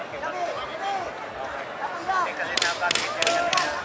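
Crowd of spectators talking, and about three seconds in, four sharp smacks in quick, uneven succession, from gloved punches landing in a flurry.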